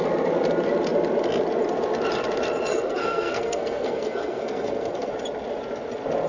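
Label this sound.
model train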